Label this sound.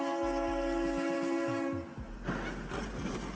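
train crash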